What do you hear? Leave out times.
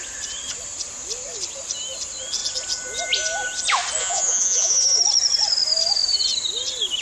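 Bush birds calling over a steady high insect chorus.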